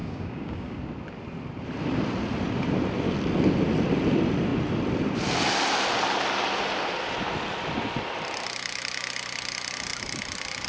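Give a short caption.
Low running of utility truck engines mixed with wind buffeting the microphone.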